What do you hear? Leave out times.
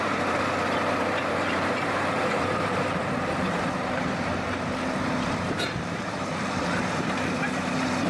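John Deere 4850 tractor's six-cylinder turbocharged diesel engine running steadily under load while pulling a Landoll 6230 disk through the soil.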